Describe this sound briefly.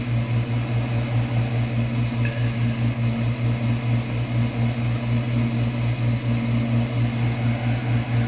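A steady low machine hum with a fast, even throb and no change in pitch or level.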